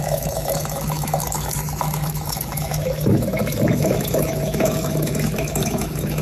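Vodka pouring in a steady stream from a plastic bottle into a glass jar, a continuous trickling splash. A single sharp knock comes about three seconds in, and a steady low hum runs underneath.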